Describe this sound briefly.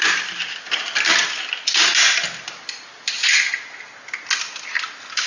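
LEGO Technic plastic beams and pins being pressed together by hand onto an EV3 brick: an irregular run of sharp plastic clicks and snaps as pins seat, with softer handling noise between.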